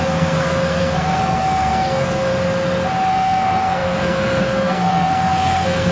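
Railway level-crossing warning alarm sounding its two-tone signal: a higher and a lower tone alternate evenly, each held about a second. This is the signal that a train is approaching the crossing. A steady low rumble runs underneath.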